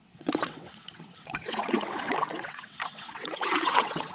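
Kayak being paddled: water sloshing and trickling off the paddle blade in irregular strokes, with a couple of light knocks about half a second in.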